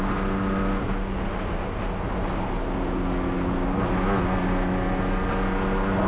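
BMW E36 race car's engine heard from inside the stripped cabin, holding fairly steady revs, with a brief wobble in pitch about four seconds in. From about six seconds on the revs climb as the car accelerates.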